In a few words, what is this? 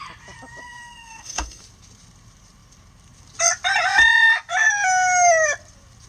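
rooster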